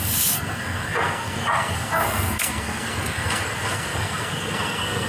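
Short hisses of compressed air at a car tyre's valve as the air-hose chuck is taken off, with a sharp metallic click about two and a half seconds in, over a steady low rumble.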